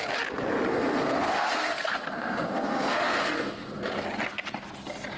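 Skateboard wheels rolling over asphalt, a loud rushing roll through the first three and a half seconds that then fades, with a couple of short clicks from the board about four and a half seconds in.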